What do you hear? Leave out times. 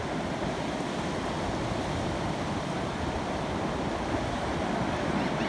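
Ocean surf washing up the beach, with wind on the microphone.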